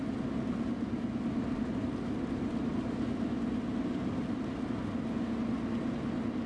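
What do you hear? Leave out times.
Car engine and road noise heard from inside the cabin while driving: a steady low drone whose pitch drifts only slightly.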